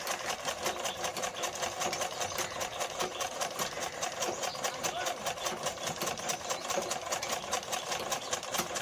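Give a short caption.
Domestic sewing machine running steadily, its needle clattering in a fast, even rhythm as it stitches down a folded-over hem along the edge of a mekhela.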